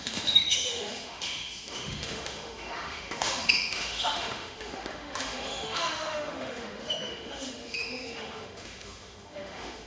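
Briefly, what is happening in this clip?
Badminton doubles rally: rackets striking the shuttlecock in sharp, unevenly spaced hits, with footfalls on the wooden court floor, echoing in a large hall.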